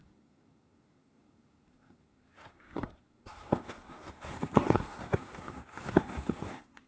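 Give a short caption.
Wooden chess pieces handled close to the microphone.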